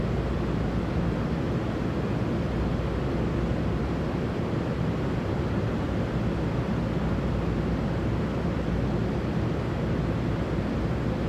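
Steady low rumble and hiss of an underground railway station's background noise, with faint steady hums and no distinct events.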